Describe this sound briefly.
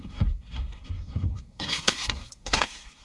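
Plastic fittings of a metal detector being handled and worked together by hand at the coil bracket: a run of small clicks and scrapes.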